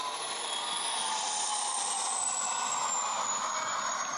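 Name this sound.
model train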